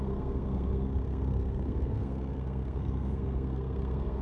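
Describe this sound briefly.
Cabin noise inside a moving Toyota Supra: a steady engine and road drone, with the cheap plastic driver door panel rattling and squeaking against the metal door frame over road bumps, an occasional click standing out.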